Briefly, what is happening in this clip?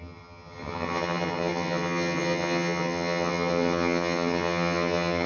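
Small gas engine on a jon boat's outboard drive, running under way.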